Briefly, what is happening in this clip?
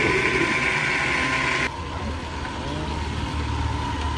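A commercial Homelux blender crushing ice into a mango shake.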